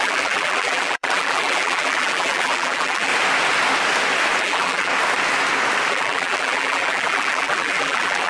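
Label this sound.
audience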